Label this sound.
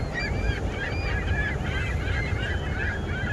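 gull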